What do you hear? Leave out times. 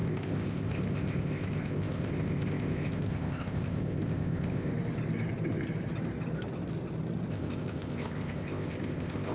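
Steady motor-vehicle engine and road rumble, with indistinct voices in the background.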